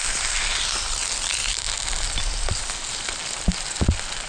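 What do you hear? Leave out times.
Steak sizzling in a cast-iron Dutch oven lid over a small wood-burning camp stove: a steady frying hiss with scattered crackles.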